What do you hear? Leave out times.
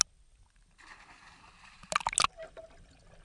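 Swimming-pool water gurgling and sloshing around a waterproof camera held at and just below the surface, muffled as if underwater.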